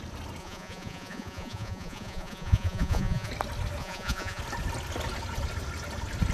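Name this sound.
pouring water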